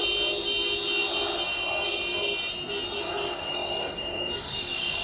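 Car horns sounding in long, overlapping blasts, over the noise of a large crowd in the street.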